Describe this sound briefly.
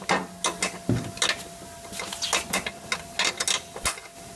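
Spanner with a ratcheting end clicking as it turns a nut on a bolt.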